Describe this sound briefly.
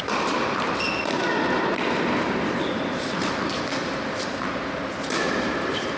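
Tennis rally on an indoor hard court.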